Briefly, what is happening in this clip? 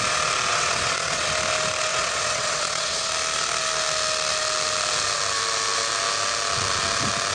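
Corded electric drill boring a hole into a concrete wall with a masonry bit.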